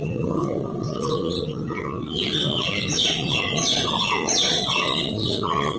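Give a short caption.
Several birds chirping and calling together, with a short call repeated at a steady pace, a high trill, and two sharp louder chirps late on, over a steady low background hum.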